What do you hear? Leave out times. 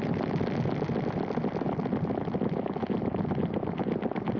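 Dense, steady clatter of many overlapping footsteps layered into a crackling wash of sharp taps.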